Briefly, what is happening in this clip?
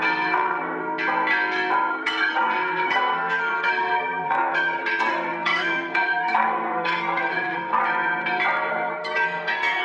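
Church bells ringing a continuous peal.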